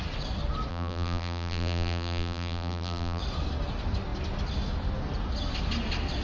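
Outdoor ambience: a steady low rumble with birds chirping on and off, the chirps clustering about halfway through and again near the end.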